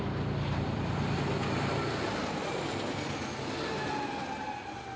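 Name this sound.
freight train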